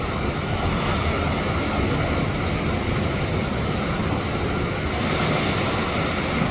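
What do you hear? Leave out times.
Small waves surging in over a rocky shore and washing back among the rocks.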